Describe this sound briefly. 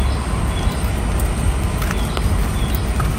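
Birds chirping faintly in a quick regular series of short high notes over a steady low rumble.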